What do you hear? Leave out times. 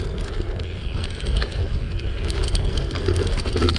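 Gravel bike riding over a rough dirt and stone trail, heard from the handlebar: continuous tyre noise on the loose surface, with the bike rattling over bumps.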